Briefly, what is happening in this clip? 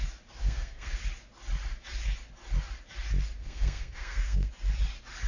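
Hands rubbing and rustling against cardboard hobby boxes and foil card packs.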